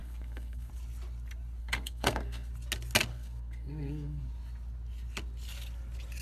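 Light clicks and knocks of a power supply circuit board and small tools being handled on a workbench, a few of them between about two and three seconds in, over a steady low electrical hum. About four seconds in, a short hummed voice.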